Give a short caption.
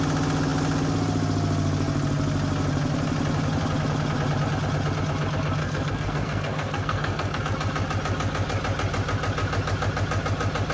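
Hinota RT 155 single-cylinder diesel engine running.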